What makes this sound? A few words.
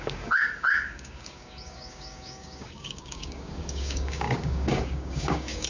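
car door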